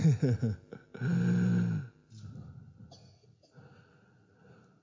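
A man's voice: a few quick syllables, then a held, steady vowel-like sound for about a second. After that it drops to faint, low background sound in the hall.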